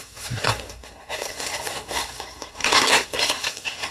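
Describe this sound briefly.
A small cardboard box and its packaging being handled: a few knocks and rustles.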